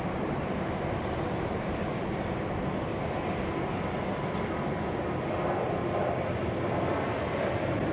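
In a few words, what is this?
jet engine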